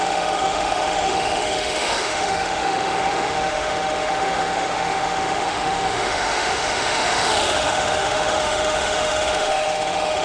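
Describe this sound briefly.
Handheld hair dryer running steadily, a rush of air over a steady motor whine.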